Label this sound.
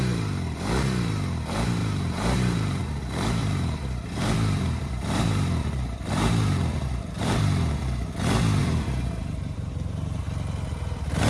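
motorcycle engine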